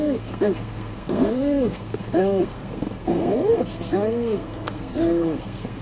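Spotted hyena giggling: a series of about seven short, pitched calls, each rising and then falling, spaced roughly a second apart.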